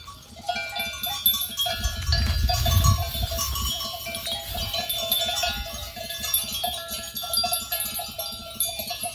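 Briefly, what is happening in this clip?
Small bells on grazing goats clinking and tinkling irregularly and continuously.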